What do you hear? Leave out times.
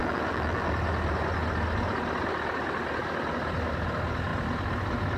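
Scania R500 truck's V8 diesel engine idling steadily.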